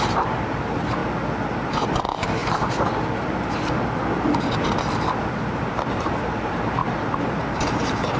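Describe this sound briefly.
Loose sheets of paper rustling and being turned over at a lectern, with short crisp rustles scattered through, over a steady rushing background noise and low hum.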